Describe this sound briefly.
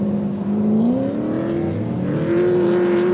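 Drift cars sliding past one after another on a wet track, their engines revving up and down through each slide with tyre noise.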